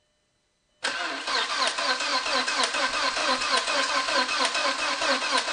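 2000 VW Passat's 1.8-litre turbo four-cylinder engine cranking on the starter motor with an even, rapid beat, starting about a second in and never catching: a no-start after a cylinder head and timing belt replacement.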